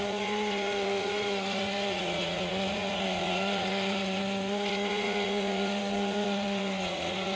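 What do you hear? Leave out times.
Two chainsaws running at high revs, cutting through OSB roof sheathing. The engine note is steady for most of the time.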